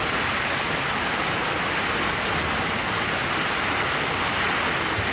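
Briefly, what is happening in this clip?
Steady rushing of water, an even hiss that holds without breaks or changes.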